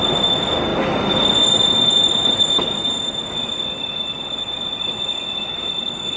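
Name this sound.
train wheels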